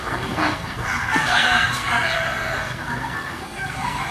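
A rooster crowing: one long crow starting about a second in, with a few short high chirps of small birds around it.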